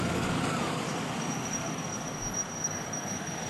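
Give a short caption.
Hearses driving past one after another, their tyre and engine noise swelling and fading as each goes by.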